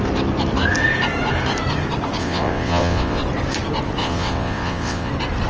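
Shih Tzu panting as it trots on a leash, with many quick light ticks and taps of its steps on concrete.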